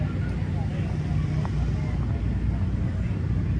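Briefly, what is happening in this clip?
Outdoor crowd and engine noise: voices talking in the background over a steady low engine hum.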